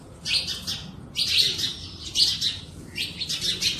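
Small birds chirping in quick runs of short, high notes, in about three bouts.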